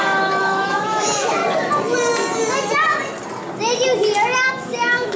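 Children's voices through stage microphones, one after another, some notes held briefly.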